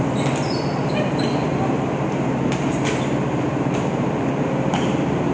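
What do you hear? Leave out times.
Ship's machinery and ventilation hum, a steady low drone throughout, in a large steel cargo hold. A basketball bounces on the steel deck a handful of sharp thuds apart, with players' footsteps.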